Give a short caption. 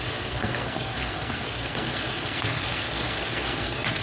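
Food sizzling in a hot pan, with a few light taps as it is stirred.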